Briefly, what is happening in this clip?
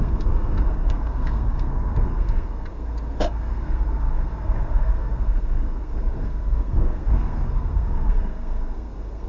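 Engine and road rumble heard from inside a moving vehicle.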